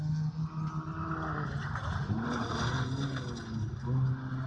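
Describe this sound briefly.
Fiat Panda autocross race cars running hard on a dirt track, engines revving at high speed, their pitch dipping and climbing a few times as the cars pass.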